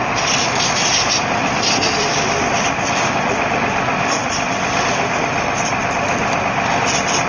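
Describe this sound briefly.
Fire engine's motor running steadily, driving its pump to feed the hoses: a constant drone with steady whining tones.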